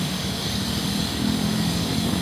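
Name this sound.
vehicle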